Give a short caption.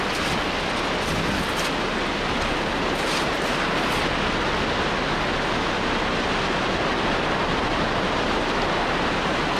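Rough sea surf washing steadily onto the rocky shore.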